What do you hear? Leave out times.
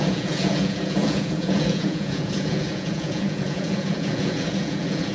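Homemade magnet-driven flywheel machine running steadily, its small electric motor turning the crankshaft and heavy flywheel discs with a steady mechanical hum.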